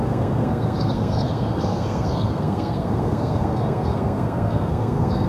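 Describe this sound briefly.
Outdoor ambience: a steady low rumbling background with small birds chirping now and then.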